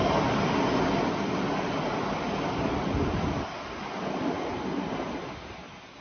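Kintetsu 5800 series electric train running along the track, a loud rumble of wheels and rails that eases, swells once more and then fades away near the end as the train moves off.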